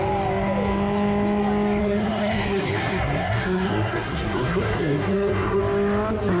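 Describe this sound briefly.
Small pickup truck's engine held at high revs, with small dips and steps in pitch, while its spinning tyres squeal and smoke in a burnout.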